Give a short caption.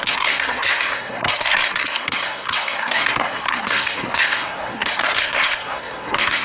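Two whips cracked one after the other in quick, rhythmic runs.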